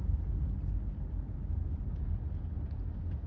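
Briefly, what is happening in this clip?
Road noise inside a moving car's cabin: a steady low rumble.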